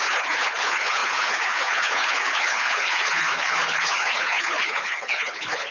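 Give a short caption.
Audience applauding: many hands clapping.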